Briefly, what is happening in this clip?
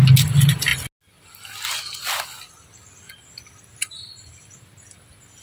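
Macaques chewing and biting fruit.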